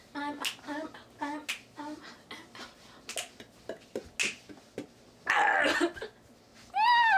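Finger snaps and sharp clicks mixed with short wordless vocal sounds, a loud noisy burst about five and a half seconds in, and a high voice sliding down in pitch near the end.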